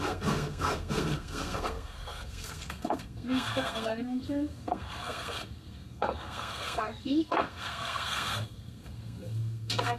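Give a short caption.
Hand tools working a thick oak plank: runs of quick rasping, scraping strokes on the wood, in several bursts with pauses between them.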